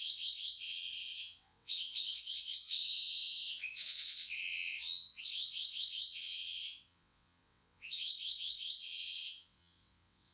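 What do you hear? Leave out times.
European goldfinch singing.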